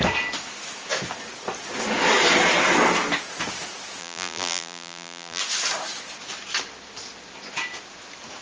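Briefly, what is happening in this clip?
Irregular knocks, clunks and clicks of equipment being lifted off and set down on a workbench by hand.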